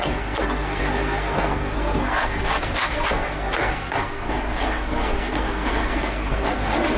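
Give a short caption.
A steel cleaver chopping and shaving the husk of a young coconut against a wooden chopping block: irregular sharp cuts and scraping strokes, over a steady low hum.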